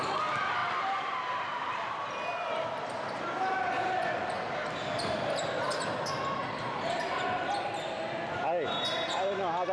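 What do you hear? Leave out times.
Indoor basketball gym ambience: many overlapping voices chattering in a large echoing hall, with a basketball bouncing on the hardwood court.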